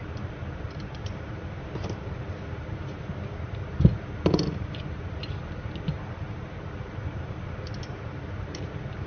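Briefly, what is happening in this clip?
Small metallic clicks and taps of T-handle Allen keys turning bolts into the metal body of a wireline conveyance wheel, with a few louder knocks.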